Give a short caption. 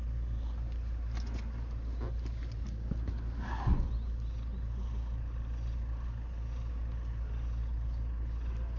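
Tabby cat purring steadily as it is stroked, a low continuous rumble close to the microphone.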